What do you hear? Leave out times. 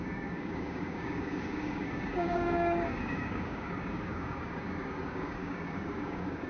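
Freight train of tank wagons hauled by an electric locomotive rolling past a level crossing: a steady rumble of wheels on rail.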